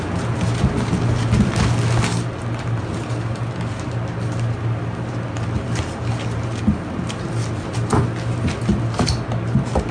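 Cane Corso puppies clambering on a plastic toddler slide: scattered light taps and scrabbling of claws on the plastic, with a few sharper clicks in the last few seconds, over a steady low hum.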